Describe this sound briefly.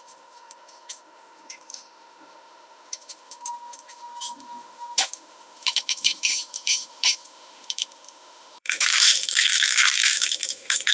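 Ghee heating in a pan, with scattered small crackles that grow more frequent.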